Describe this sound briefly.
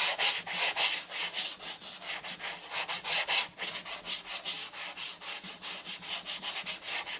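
Hand-held abrasive block rubbed back and forth over copper-clad circuit-board model railway ties, scouring the copper bare for tinning: rapid, even scraping strokes.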